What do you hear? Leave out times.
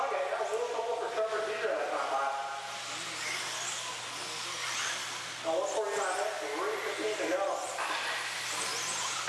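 Radio-controlled 4WD buggies racing on an indoor dirt track.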